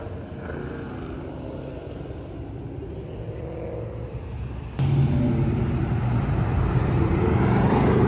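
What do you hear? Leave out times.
Car engines running as cars drive past.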